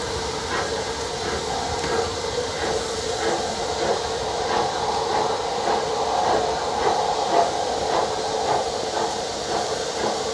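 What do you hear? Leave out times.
Steam locomotives standing in a station, a steady hiss of steam over a steady hum.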